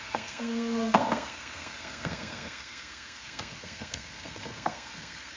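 Food sizzling in a frying pan with a steady hiss, while a utensil stirs it, with scattered knocks against the pan; the loudest knock comes about a second in.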